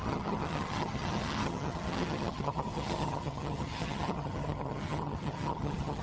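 Motorboat running at speed on open sea: a steady engine drone buried under heavy wind buffeting on the microphone and the rush of water against the hull.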